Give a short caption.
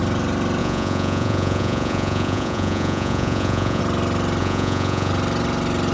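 Outrigger boat's engine running steadily at a constant cruising speed, with a haze of water and wind noise over it.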